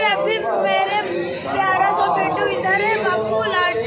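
People chattering, several voices talking over one another.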